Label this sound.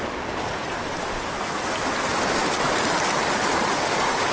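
stream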